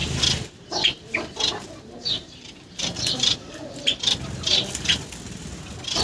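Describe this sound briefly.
Small aviary finches, Gouldian finches among them, giving many short, sharp chirps that slide down in pitch, often in quick clusters, with occasional wing flutters as birds fly about the cage.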